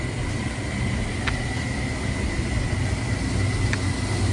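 Steady low mechanical hum with an even wash of noise and a thin, steady high whine, with two faint clicks about one and a half and three and a half seconds in.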